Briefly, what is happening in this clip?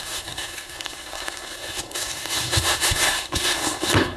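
Plastic wrap on a bamboo sushi mat crinkling and rustling as a sushi roll is rolled and pressed in it, with many small ticks.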